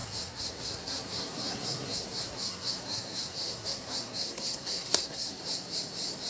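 An insect calling in a steady, even pulsing rhythm of about four pulses a second, over low rustling handling noise, with one short click about four and a half seconds in.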